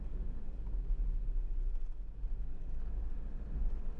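Steady low rumble of a camper van on the move: engine and tyre noise, deep and even, with no sudden events.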